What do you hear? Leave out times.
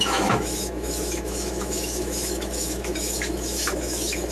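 Flat wire whisk stirring a thick cheese sauce in a stainless steel pan.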